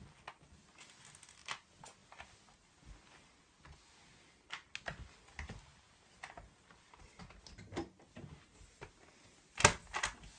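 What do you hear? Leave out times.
Flat microfiber mop worked over a hardwood floor and along the baseboards: irregular clicks and knocks from the mop head, its swivel joint and the head bumping the baseboard.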